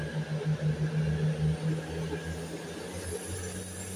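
Two Belgian electric passenger trains passing each other on adjacent tracks, with a steady low rumble and hum of wheels and traction. The hum drops lower about three and a half seconds in.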